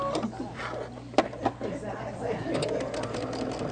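Baby Lock sewing machine stitching through a quilt block, starting up a little over halfway in and then running steadily at low volume. Two light clicks come before it starts.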